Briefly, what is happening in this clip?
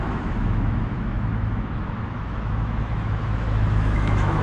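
Steady road traffic noise with a low engine hum, swelling a little now and then as vehicles pass.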